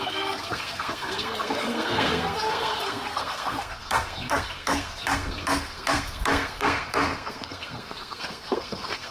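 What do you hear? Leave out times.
Steel hammer driving nails into round wooden poles.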